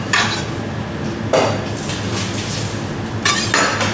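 Kitchen clatter of pans and utensils: a few short, sharp knocks and clinks, one just after the start, one about one and a half seconds in, and two close together near the end, the last the loudest, over a steady background hum.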